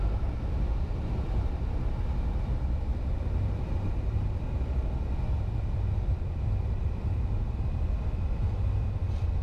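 Road and engine noise inside a vehicle cabin at highway speed: a steady low rumble that fades out at the very end.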